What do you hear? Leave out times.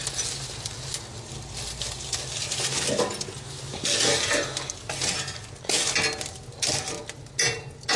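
A metal poker knocking, scraping and clinking against the firebox grate and steel walls of an offset smoker as it shifts burning oak and pecan logs. The knocks come irregularly, a few sharper strikes standing out, over a low steady hum.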